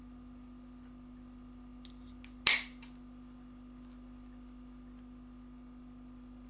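A pair of scissors snipping through 3 mm elastic shock cord, one sharp snip about two seconds in and a fainter click near the end, over a steady low hum.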